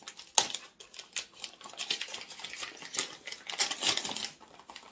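Gift wrapping being torn open and handled: irregular crinkling and rustling with clicks, the sharpest crackle about half a second in.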